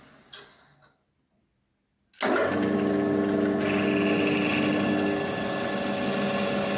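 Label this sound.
drilling machine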